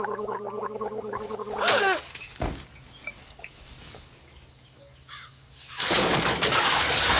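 A gurgling, bubbling sound for about two seconds, then a sharp clink and a thud. About five and a half seconds in comes a loud crash of shattering and breaking that lasts about two seconds.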